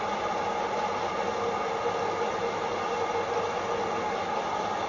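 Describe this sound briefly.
Kaffelogic fluid-bed coffee roaster running mid-roast: its fan blows hot air up through the roasting chamber in a steady whirr with several fixed tones.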